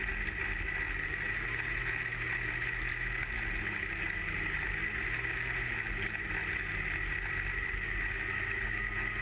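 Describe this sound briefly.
A racing snowmobile's 340 cc two-stroke engine running hard at high revs throughout.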